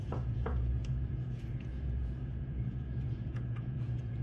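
A few light clicks of small metal parts as a needle bearing is handled and fitted into a rocker arm for a trunnion kit, over a steady low hum.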